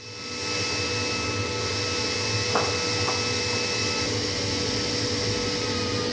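A sliding-table panel circular saw starting up and running up to speed within about a second, then running steadily with a high whine and hiss. A sharp click comes about two and a half seconds in, and near the end the whine begins to slide slowly down in pitch.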